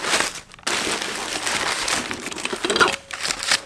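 Brown kraft packing paper crinkling and rustling as hands dig through a cardboard box of suspension parts, with a short lull just before a second in.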